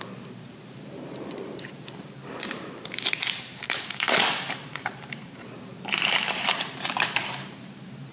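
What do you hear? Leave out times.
Hands peeling and tearing the printed plastic wrapper off a surprise egg.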